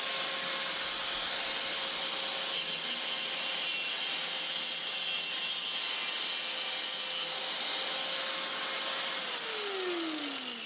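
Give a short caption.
Electric power tool cutting, its motor running at a steady speed under a rasping cut.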